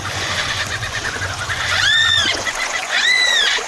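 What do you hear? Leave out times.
Splashing footsteps of a person and a dog wading through a shallow, flowing river, over the running water. Birds chirp on and off throughout.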